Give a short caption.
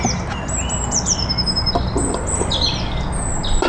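Wild birds singing, repeated high chirps that drop quickly in pitch.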